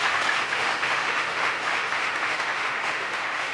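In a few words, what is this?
applause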